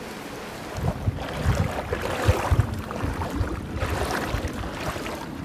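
Footsteps wading through floodwater: irregular sloshing splashes starting about half a second in, over a steady hiss of rain.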